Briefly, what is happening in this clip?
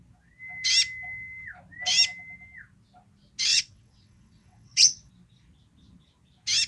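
Caged male sunbird (kolibri ninja) calling.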